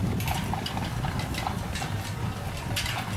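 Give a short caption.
Strong wind buffeting the microphone, a steady low rumble, with scattered sharp ticks and taps over it.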